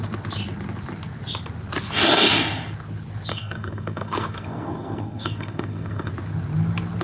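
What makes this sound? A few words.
room tone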